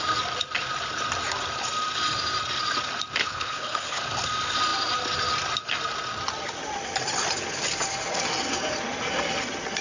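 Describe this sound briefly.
Motor-driven spinning machine for seaming oil filter cans, running with a steady whine and mechanical rattle while a can turns under its seaming rollers.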